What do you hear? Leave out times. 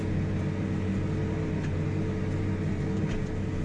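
Case Maxxum tractor's diesel engine running at a steady pull under load while drawing a disc harrow, an even engine drone.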